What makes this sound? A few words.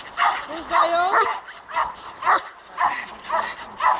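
dog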